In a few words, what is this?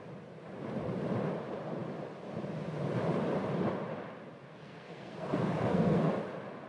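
waves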